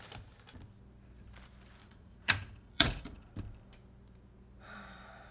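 Two sharp knocks about half a second apart, amid faint scattered clicks, followed near the end by a brief soft hiss.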